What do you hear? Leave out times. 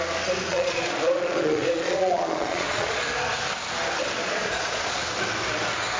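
Several 1/10 scale two-wheel-drive electric RC buggies racing on an indoor dirt track. Their 17.5-turn brushless motors whine, rising and falling in pitch as they throttle up and slow through the corners, over a steady rush of tyres on dirt.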